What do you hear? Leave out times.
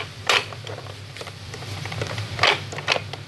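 Hard plastic toy parts on a baby walker's play tray clicking and rattling as they are turned and pressed by hand: many sharp clicks at an uneven pace, sometimes in quick runs.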